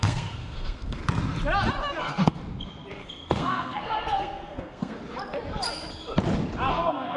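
Players' voices calling out in an echoing gymnasium, with several sharp smacks of a volleyball being hit and striking the hardwood court during a rally.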